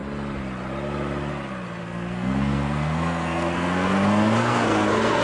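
A 4x4 SUV's engine revs under load, its pitch rising and falling several times. It grows louder about two and a half seconds in.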